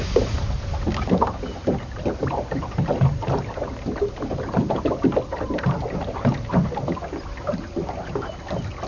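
Small waves lapping and slapping irregularly against the hull of a stationary fishing boat, over a low steady rumble.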